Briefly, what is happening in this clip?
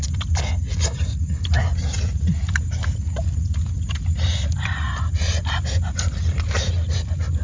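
Close-up eating sounds: many small wet clicks of chewing and lip smacking on hot grilled fish, with breathy puffs of blowing and panting on the hot food. A steady low rumble lies under it throughout.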